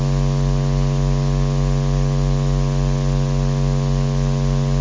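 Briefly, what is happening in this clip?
Steady electrical mains hum in the sound system's audio line: a low buzz of several even tones that does not change.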